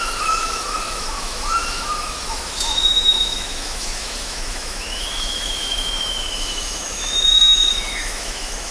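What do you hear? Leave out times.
Several forest birds calling.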